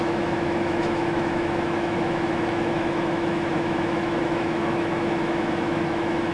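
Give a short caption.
Steady mechanical hum of a truck idling, heard from inside the cab, with one even pitched tone that holds unchanged throughout.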